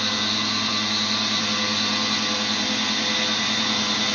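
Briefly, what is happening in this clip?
CNC coordinate drilling machine's spindle motor running steadily while drilling into a concrete cladding panel, a constant machine whine.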